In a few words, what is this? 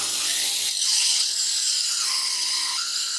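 drill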